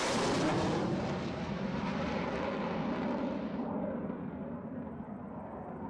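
F-16 Fighting Falcon jet passing overhead on a low show-of-force pass, loudest right at the start, then fading as it flies away. Its high hiss dies out about four seconds in, leaving a lower, steady rumble.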